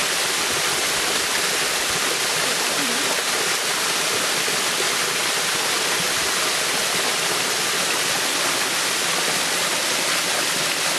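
Small waterfall pouring over a rock ledge into a shallow pool: a steady rush of falling and splashing water.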